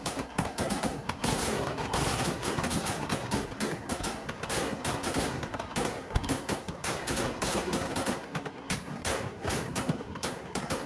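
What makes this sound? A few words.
firecrackers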